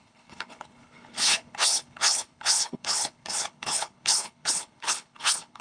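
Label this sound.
razor blade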